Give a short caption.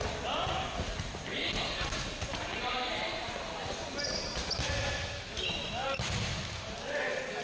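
Dodgeballs thrown during play, hitting players.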